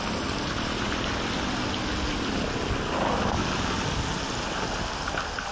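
Steady rush of flowing river water, with a brief louder surge about three seconds in.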